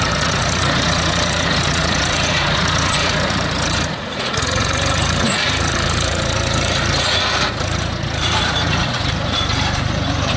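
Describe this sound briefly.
Massey Ferguson 1035 DI tractor's three-cylinder diesel engine running steadily under load as it drags a cultivator through ploughed soil.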